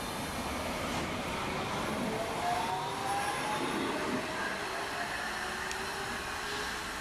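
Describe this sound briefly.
Croydon Tramlink Bombardier CR4000 tram running on its rails, the motors whining up in pitch as it accelerates, with a steady rumble of wheels on track and some thin high squealing from the wheels.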